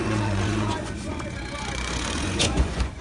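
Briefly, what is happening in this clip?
Jeep Cherokee XJ engine working at low speed and changing pitch as the lifted Jeep crawls over rocks.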